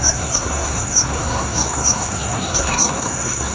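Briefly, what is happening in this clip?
Insect chorus, crickets or similar, with a steady high trill and regular pulsed chirps throughout. A few short downward-sliding bird whistles and several brief low rumbles come and go over it.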